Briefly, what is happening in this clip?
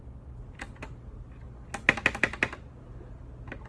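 Space bar of a GK64X mechanical keyboard with lubed and filmed Gateron Milky Yellow switches being pressed rapidly, clacking in three quick flurries of presses with a few single clicks between them.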